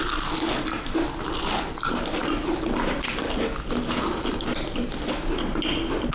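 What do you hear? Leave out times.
Close-miked eating of macarons: bites into the shells and chewing, with many small irregular clicks throughout.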